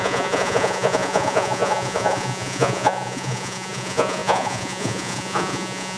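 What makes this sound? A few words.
turbo-generator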